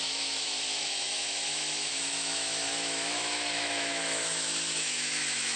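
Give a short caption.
Two-wheel-drive competition pulling tractor's engine at full throttle, pulling a weight-transfer sled down the track. The loud engine note sags slowly under the load and grows louder.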